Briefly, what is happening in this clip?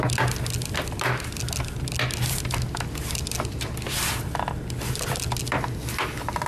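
Plastic bottom panel of a laptop being pressed back onto the chassis by hand: irregular small clicks and snaps as its clips seat.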